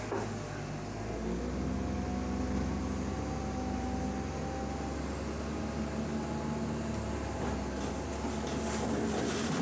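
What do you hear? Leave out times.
Inside a BredaMenarinibus Monocar 231 CU natural-gas city bus under way: the engine's steady hum, with the body and doors rattling.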